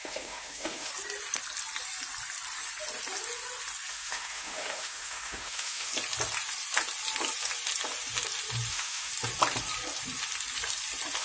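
Marinated chicken pieces deep-frying in hot oil in a pan: a steady sizzle with many small crackles.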